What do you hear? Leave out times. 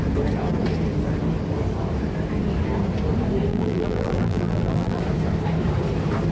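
Busy airport terminal ambience: a steady low mechanical hum with passengers' voices chattering in the background.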